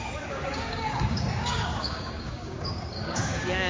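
Basketball game in a gymnasium: a ball bouncing on the hardwood floor among players' movement and background voices.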